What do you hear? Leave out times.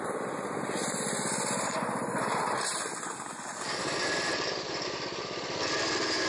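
Single-cylinder 6.5 hp Predator 212cc OHV engine of a homemade mini chopper.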